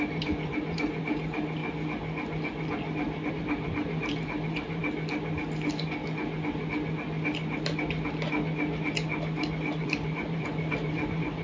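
Close-up eating by hand: soft squelching of fingers mixing rice and curry, and scattered clicks of chewing. Underneath runs a steady, slightly pulsing mechanical hum.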